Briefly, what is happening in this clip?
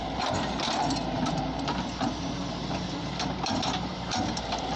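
Doosan DX140 wheeled excavator's diesel engine running steadily under load as the bucket scrapes and levels soil.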